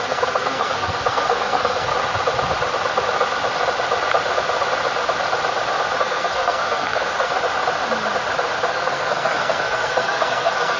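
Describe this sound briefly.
Electric drive motor of a radio-controlled model yacht whining steadily with a buzzy rattle while it pushes a stranded model boat.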